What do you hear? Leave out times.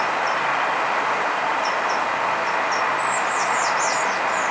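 Steady, even rushing noise.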